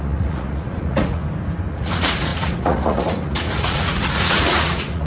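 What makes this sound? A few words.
plastic packaging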